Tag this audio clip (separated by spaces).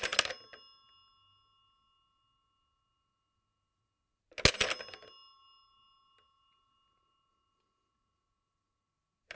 Tonal Ringing Plastic Finish Rattling Bell Hit Handset Boom Old Clink Crash SABA-W48 Impact Telephone METAL